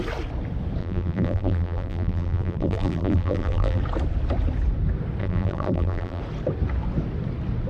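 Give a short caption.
Choppy sea slapping and splashing against a kayak's hull in irregular knocks, over a steady low rumble of wind on the microphone.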